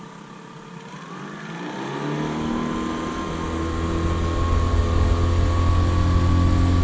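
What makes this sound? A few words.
motorboat engine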